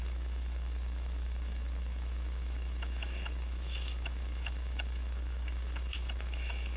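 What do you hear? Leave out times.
Steady low hum throughout.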